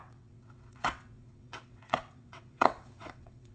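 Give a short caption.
A cardboard box being jabbed and pried at with a pointed tool because it will not open: about ten sharp cracks and taps, irregularly spaced.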